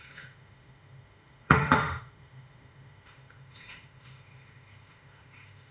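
Kitchenware handled on a counter: a loud double knock about one and a half seconds in, with faint clinks and scrapes of a wire whisk in a small glass bowl as dissolved yeast is scraped into a bowl of flour.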